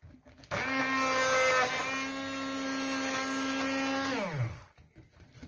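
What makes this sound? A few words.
hand blender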